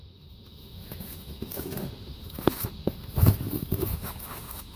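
Cardboard shipping box being opened by hand: flaps rustling and scraping, with a sharp click near the middle and a heavier thump about three and a half seconds in.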